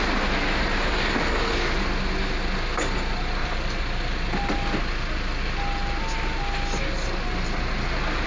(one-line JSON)
{"title": "Su'ao Township, Yilan County - In front of the convenience store", "date": "2014-07-28 13:34:00", "description": "In front of the convenience store, At the roadside, Traffic Sound, Hot weather", "latitude": "24.60", "longitude": "121.83", "altitude": "16", "timezone": "Asia/Taipei"}